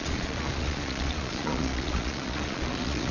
Soundscapes > Nature
RAIN-Samsung Galaxy Smartphone, MCU Light Nicholas Judy TDC
Light rain. Some birdsong.
nature, light, Phone-recording, rain